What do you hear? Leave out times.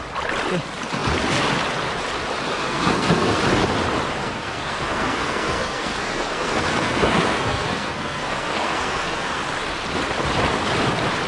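Small sea waves breaking and washing over shoreline rocks.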